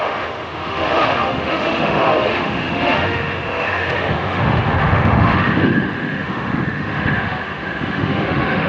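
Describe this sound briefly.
Embraer regional jet landing: its twin turbofan engines whine and rush as the wheels touch down and it rolls out along the runway.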